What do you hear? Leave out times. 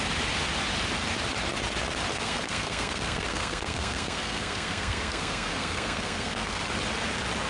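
Steady rain falling and splashing on hard surfaces, with scattered individual drops ticking through the hiss.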